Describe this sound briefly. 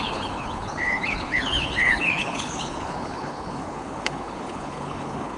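Several songbirds singing, with clusters of short chirps and trills that come and go, over a low steady hum.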